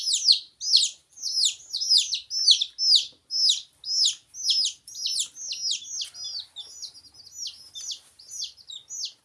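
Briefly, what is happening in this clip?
Baby chicks and a duckling peeping without a break.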